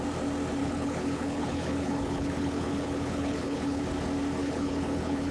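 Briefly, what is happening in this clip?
Chrysler PT Cruiser GT's turbocharged 2.4-litre four-cylinder engine idling steadily, just after being started.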